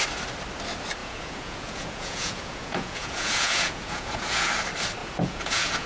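Hands rubbing and pressing on accordion grille cloth: a few soft brushing swishes, with a sharp click about two and a half seconds in and a smaller knock a couple of seconds later.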